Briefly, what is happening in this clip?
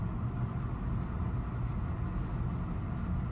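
A car driving steadily, heard from inside the cabin: an even, low rumble of engine and road noise.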